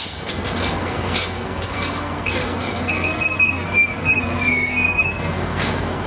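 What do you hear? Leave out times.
Amtrak passenger railcars rolling slowly during a switching move.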